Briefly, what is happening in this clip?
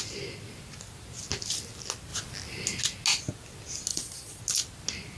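Baseball trading cards being handled and shuffled in gloved hands: faint, scattered clicks and soft swishes as the cards snap and slide against each other.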